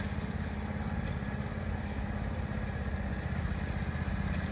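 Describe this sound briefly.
John Deere Gator utility vehicle's engine running steadily as it drives across a field.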